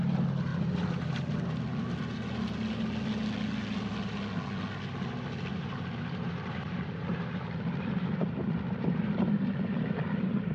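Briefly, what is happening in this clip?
A P-38 Lightning's twin Allison V-1710 V12 piston engines droning during a low flypast.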